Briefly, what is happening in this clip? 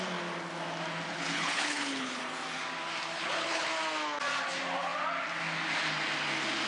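Several racing car engines running at high revs as the cars pass, their notes overlapping and gliding up and down in pitch.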